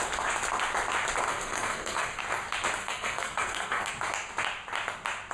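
Small audience applauding at the end of a speech, a dense patter of hand claps. In the second half a few louder claps stand out at a steady three or so a second.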